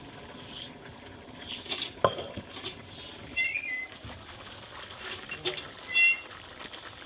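Handling of a stone spice-grinding slab and block, with a single knock about two seconds in as the block is set down. Two short, loud chattering bird calls cut in about three and six seconds in.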